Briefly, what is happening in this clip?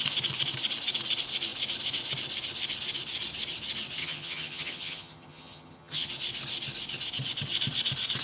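Hand sanding on a Sugimoto kitchen knife: abrasive rubbed in quick back-and-forth strokes along the steel spine and heel to take off the patina and round the sharp edges. A steady scratchy rasping.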